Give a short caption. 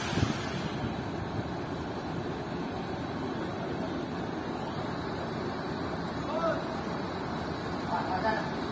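Diesel coach engines running.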